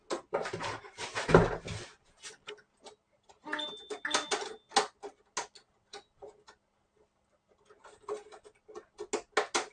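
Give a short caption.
Scattered clicks, taps and knocks of hands handling and working on an LED TV's metal back chassis and plastic parts.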